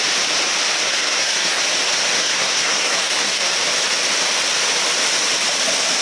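Small waterfall cascading down a rock face and splashing into a shallow pool: a steady rush of falling water.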